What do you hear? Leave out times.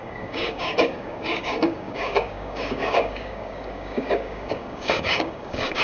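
A knife cutting bell peppers on a cutting board.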